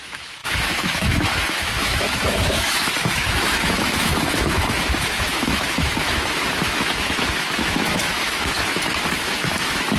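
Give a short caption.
Steady rain falling, a dense patter of many small drops.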